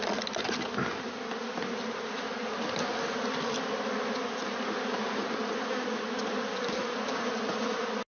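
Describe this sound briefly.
Honey bees buzzing at a hive entrance, a steady hum.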